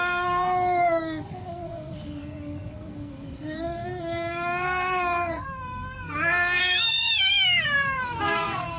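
Domestic cats in a face-off yowling: long, drawn-out caterwauls, the warning yowls of a territorial standoff. Three long yowls, the third the loudest, rising sharply in pitch and then sliding back down.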